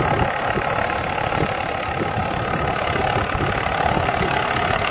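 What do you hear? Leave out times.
Rally car engine approaching from a distance along the stage.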